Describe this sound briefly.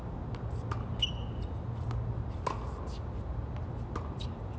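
Tennis rally on a hard court.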